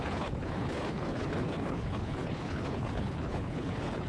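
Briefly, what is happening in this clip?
Honda CBR1000RR inline-four sportbike ridden at road speed: steady wind noise buffeting the onboard microphone, with the engine running underneath it.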